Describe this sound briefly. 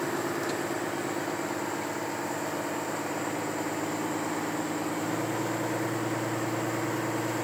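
Vehicle engine running steadily at low speed in first gear, heard from inside the cab.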